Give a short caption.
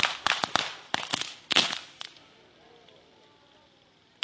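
Neapolitan-style firecracker battery (batteria alla napoletana): chains of firecrackers strung on cane lines going off in a rapid, uneven string of sharp bangs.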